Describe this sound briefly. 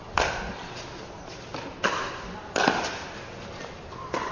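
Pickleball rally: a hard paddle strikes the plastic ball, with ball bounces on the court, as several sharp, short pops at uneven spacing over a faint hall murmur.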